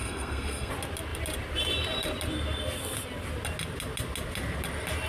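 A plastic spoon clicking and scraping against a steel plate of rice: scattered light clicks, then a quick run of about eight clicks about three and a half seconds in, over a low steady hum.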